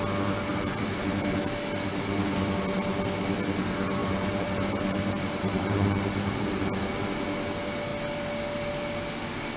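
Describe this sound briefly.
Ultrasonic cleaning tank running: a steady hiss with several high-pitched tones over a low hum.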